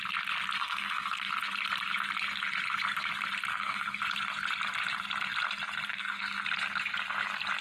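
A small cement tabletop water fountain running: thin streams of water fall steadily onto pebbles in a shallow basin, making a continuous trickling and splashing, with a faint steady hum underneath.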